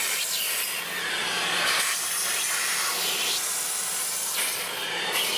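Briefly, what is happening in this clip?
Steam cleaner's upholstery hand tool jetting steam onto a fabric car seat, a loud steady hiss.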